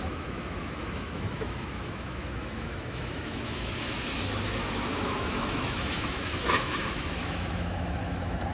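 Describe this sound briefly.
Road traffic passing in slow swells.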